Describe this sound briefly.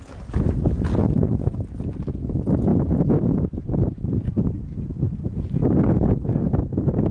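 Wind rumbling on the camera microphone, mixed with footsteps and scuffs on stone steps and rock.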